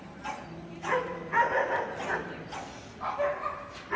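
A dog barking and yipping repeatedly, in several short runs of high barks.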